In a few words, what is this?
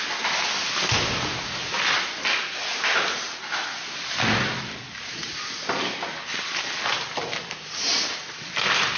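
power tool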